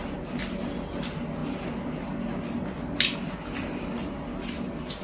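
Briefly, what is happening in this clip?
Close-up eating sounds of sushi being chewed: scattered wet mouth clicks and smacks.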